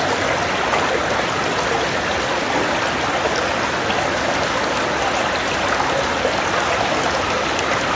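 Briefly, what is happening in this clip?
Running water rushing steadily, like a stream, with no change in level.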